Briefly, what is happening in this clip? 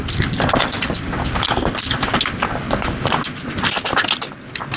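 Close-miked eating sounds: wet chewing and lip smacking on mouthfuls of mutton curry and biryani rice, with a hand squishing and scooping rice and gravy. A dense, irregular run of smacks and clicks.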